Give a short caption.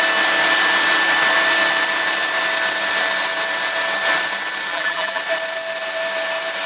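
Pro Vario 30 20 ZK vertical CNC router running: a high spindle whine over the steady rush of its dust extraction, as it mills a plywood sheet.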